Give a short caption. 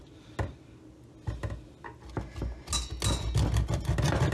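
Kitchen knife cutting and scraping along the edges of a pomfret on a wooden cutting board: scattered knocks and taps.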